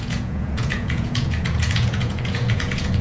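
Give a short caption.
Typing on a computer keyboard: an irregular run of key clicks.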